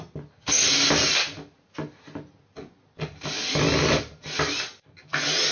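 Ridgid cordless drill/driver spinning a screwdriver bit on the small screws of a Mac Pro's processor board, in three short runs of a second or so each, with light clicks of the bit between runs.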